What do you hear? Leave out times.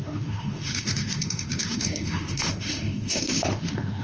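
Pen drawing short lines on paper.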